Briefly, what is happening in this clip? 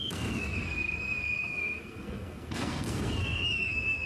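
Aerial fireworks.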